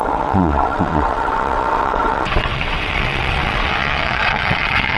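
Slowed-down outdoor sound: a steady low rumbling noise, with a few deep falling tones about half a second in and a single sharp click about two and a half seconds in.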